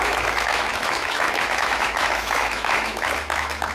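Congregation applauding: many overlapping hand claps, irregular and steady in level.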